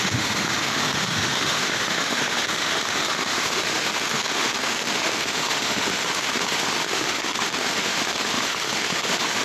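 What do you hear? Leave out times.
Heavy rain falling steadily on a plastic tarp shelter.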